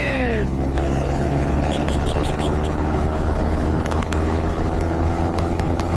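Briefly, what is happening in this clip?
Sport motorcycle engine running at road speed, heard from the rider's seat with wind rushing over the microphone.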